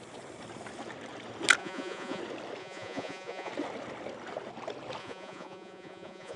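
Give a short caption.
Small waves lapping and trickling among shoreline rocks, a steady gurgling wash.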